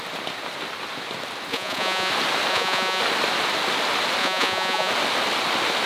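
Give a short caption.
Steady rain falling, an even hiss of many drops.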